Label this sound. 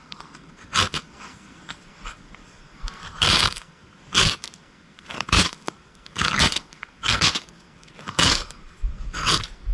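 knife on wood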